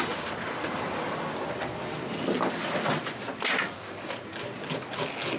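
Oil paint being worked onto a stretched canvas by hand: scratchy rubbing strokes with scattered taps, the loudest a sharp tap nearly three and a half seconds in.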